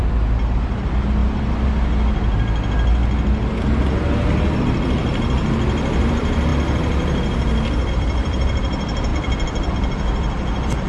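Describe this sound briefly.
Hong Kong double-decker electric tram running, heard on board.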